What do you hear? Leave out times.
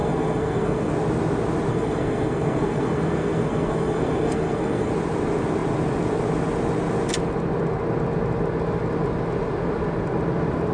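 Steady engine drone and tyre and road noise heard inside a car cruising at motorway speed, with a constant low hum under the rumble.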